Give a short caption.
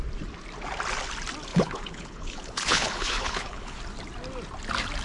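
Shallow water splashing and sloshing as a wading person works their hands through flooded grass. There are about four separate splashes over a steady low rumble, with a few soft knocks in between.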